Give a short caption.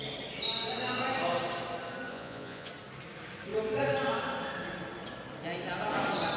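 Badminton doubles rally in a large indoor hall: sharp racket strikes on the shuttlecock and players' footwork on the court, with players' voices echoing in the hall.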